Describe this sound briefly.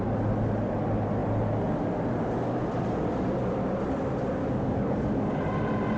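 Steady, loud rush of wind buffeting the microphone over road and tyre rumble while riding a Ghostcat F3 electric bike at speed.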